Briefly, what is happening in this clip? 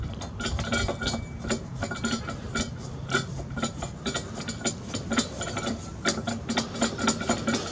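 Irregular metallic clicking and rattling as the flywheel nut is run down onto a Briggs & Stratton lawnmower engine, the flywheel held still by its grass screen.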